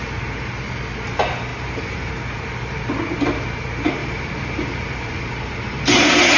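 A few light clicks and knocks, then about six seconds in an electric mixer grinder switches on and runs loud, grinding roasted whole spice seeds.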